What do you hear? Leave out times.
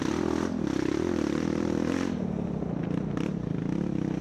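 Motocross dirt bike engine revving up and down over and over as the throttle is worked, with frequent short knocks and rattles from the bike over rough ground.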